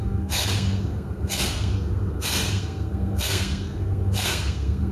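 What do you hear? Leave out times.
Kapalabhati breathing at medium speed.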